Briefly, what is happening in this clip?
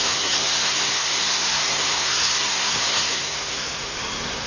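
Kurşunlu Waterfall pouring into its pool: a steady, even rush of falling and splashing water.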